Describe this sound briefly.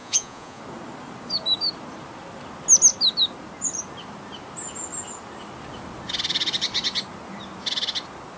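Small songbird singing.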